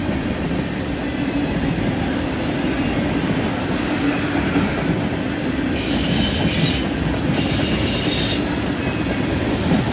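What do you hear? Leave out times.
Freight train of tank cars rolling steadily past: continuous rumble and clatter of wheels on rail.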